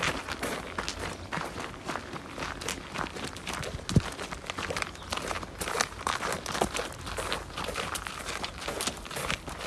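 Footsteps and a horse's hooves crunching on gravel at a walk, irregular and continuous, with one sharper knock about four seconds in.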